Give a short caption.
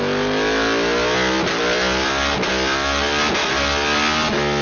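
Ducati Panigale V4's V4 engine running through an Austin Racing exhaust under full throttle on a dyno.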